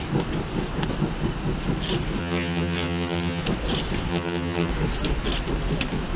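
Steady rumble of the Class 86 steam tank locomotive 86 1333 and its train crossing a steel trestle viaduct, with a few short sharp clicks on top.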